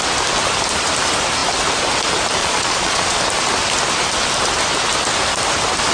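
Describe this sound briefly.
Steady rain: an even, unbroken hiss with faint scattered drop ticks.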